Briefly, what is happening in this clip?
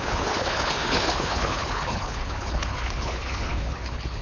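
Sea waves washing over shore rocks, a steady rushing.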